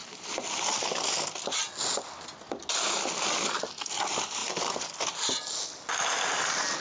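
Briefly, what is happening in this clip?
Loose gravel being raked and spread, the stones scraping and rattling against each other in repeated strokes.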